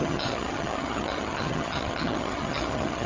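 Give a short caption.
Chalk on a chalkboard while words are being written: a run of short, irregular taps and scratches as each stroke hits the board, over a steady background hiss.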